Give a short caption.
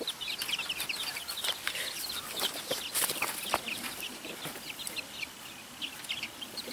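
Chickens clucking, with a few sharp clicks.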